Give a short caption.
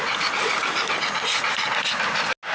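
Dog panting.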